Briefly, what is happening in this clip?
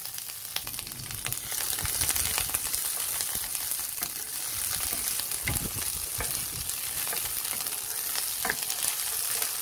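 Food frying in a pan: a steady sizzle with small crackles all through.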